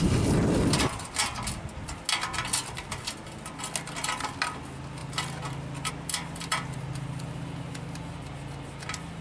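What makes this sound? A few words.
towel rubbing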